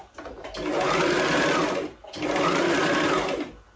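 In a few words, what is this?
sewing machine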